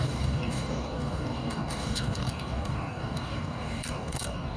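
Small plastic clicks of cutting pliers working at a zip tie on an ignition coil's wiring connector, with two sharp snaps near the end, over a steady low background rumble.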